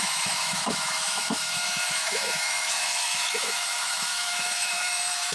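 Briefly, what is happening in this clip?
Robot vacuum cleaner running: a steady motor and suction noise with a constant whine and scattered clicks and knocks.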